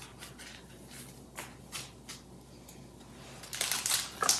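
Pokémon trading cards being handled: faint light clicks and rustles of cards, with louder rustling near the end.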